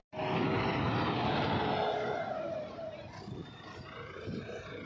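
Backhoe loader's diesel engine running steadily, cut off for a split second just after the start. About two and a half seconds in its note falls and it gets quieter.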